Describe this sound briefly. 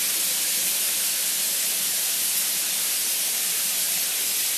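Running shower heads spraying water onto tiled walls: a steady, even hiss of falling water.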